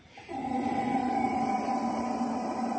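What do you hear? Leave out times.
Blue AC motor on a test bench, driven by a Lenze EVS9323-ES servo drive under test, running at a steady speed with an electrical hum and whine over a hiss.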